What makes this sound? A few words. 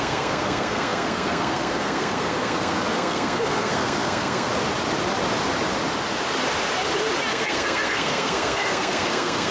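river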